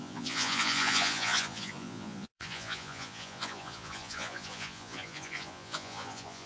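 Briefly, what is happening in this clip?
Hands rubbing coarse salt over the skin of a raw fish in an aluminium basin, a gritty scraping.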